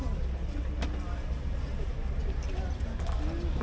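Indistinct voices of people talking in the background, with a few sharp clicks, one about half a second in and another near the end.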